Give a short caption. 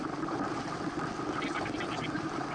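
Steady rush of wind and water on a Santana 525 sailboat under way under sail, heard through a boat-mounted action camera.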